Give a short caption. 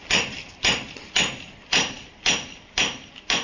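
A hand hammer striking a ribbed steel bar held against a brick wall, chiselling into the brickwork.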